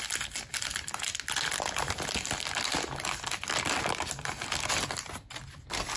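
Wrapper of an NBA Hoops basketball-card pack being torn open and crinkled by hand, a run of crackly rustles that is loudest about two and four seconds in and dies away near the end.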